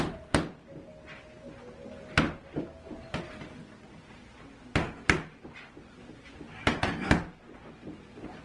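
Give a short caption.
Boxing gloves punching a free-standing heavy bag: sharp thuds in quick bursts of several punches, with short pauses between the combinations.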